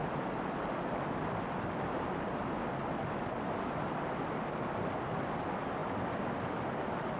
Sound effects > Natural elements and explosions
River Pöhla / Fluss Pöhla
The River Pöhla between Brettmühle and Königswalde in Germany.
rush, flowing, water, river, field-recording, rushing, flow